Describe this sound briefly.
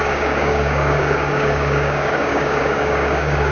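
Outboard motor of a small inflatable boat running steadily at slow trolling speed, with water rushing along the hull.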